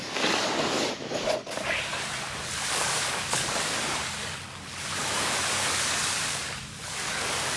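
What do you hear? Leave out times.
Nylon tent fabric and camping gear rustling and knocking in irregular bursts as a backpacking tent is pitched and fitted out with a sleeping pad and sleeping bag.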